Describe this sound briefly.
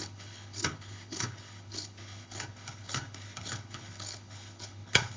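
Scissors cutting through fabric.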